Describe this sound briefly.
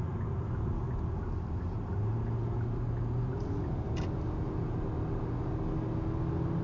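Hyundai Sonata driving at a steady pace: a constant low rumble of road and engine noise.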